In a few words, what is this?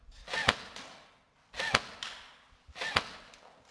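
airsoft gun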